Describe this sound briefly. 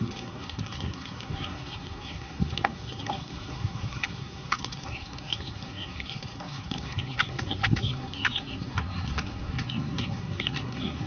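A brood of Pekin ducklings peeping continually: many short, high calls overlapping, with scattered small clicks.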